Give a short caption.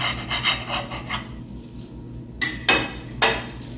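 Table knife cutting through a baked banana cake and scraping on the glass plate beneath, a quick run of short scrapes.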